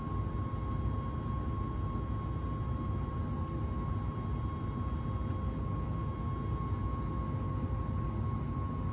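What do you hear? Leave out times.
Cabin noise beside the wing of a Boeing 737 MAX 8 in climb: the CFM LEAP-1B turbofan's steady deep rumble, with a constant hum on top.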